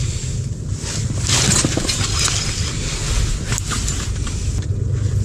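Rustling of a padded winter jacket and the rod being handled, over a steady low rumble, with a few light clicks near three and a half seconds in.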